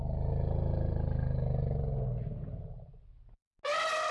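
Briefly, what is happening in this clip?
Elephant calls.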